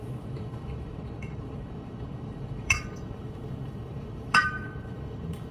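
A metal fork clinking twice against a dish, about a second and a half apart, each clink ringing briefly.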